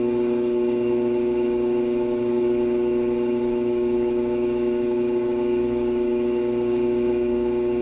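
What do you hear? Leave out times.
Electric pottery wheel motor running at a constant speed: an even, steady hum made of several held tones.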